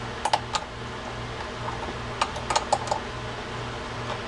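Light metallic clicks and clinks of a wrench working the handle nut on an Abu Ambassadeur 7001i baitcasting reel as it is tightened: two about half a second in, and a quick cluster around three seconds. A low hum pulses steadily underneath.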